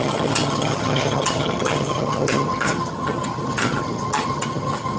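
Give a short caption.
Electrolux heat pump condenser dryer running a cycle with a steady hum, while water poured into its open top trickles and splashes to test the drain pump.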